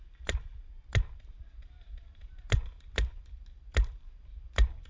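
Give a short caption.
Paintball marker firing.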